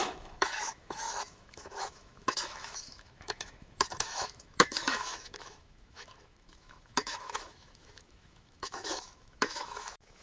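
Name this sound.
ladle stirring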